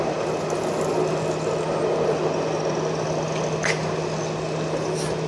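A tram running away along the street, its noise slowly fading into a steady city street hum. Two short sharp knocks about two seconds apart in the second half.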